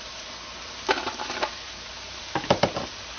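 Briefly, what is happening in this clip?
Diced potatoes and onions sizzling in melted butter in a stainless steel skillet, with a utensil scraping and clicking against the pan as they are stirred.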